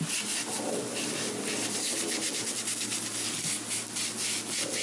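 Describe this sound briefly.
A wipe being rubbed back and forth over skin wet with hand sanitizer, faint quick scrubbing strokes.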